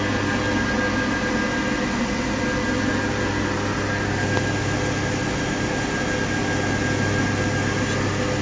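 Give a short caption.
Steady machine hum with a fan-like whirr and a few steady tones, broken by three or four short faint clicks.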